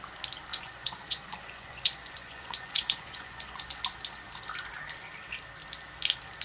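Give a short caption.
Water running from the two spouts of a KYK 66000 alkaline water ionizer's faucet into a sink basin, a steady splashing stream with many small spatters.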